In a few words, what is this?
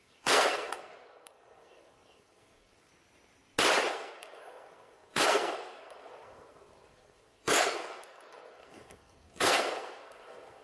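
pistol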